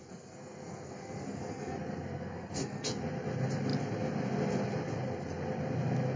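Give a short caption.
Onboard a Mercedes-Benz Citaro C1 Facelift city bus.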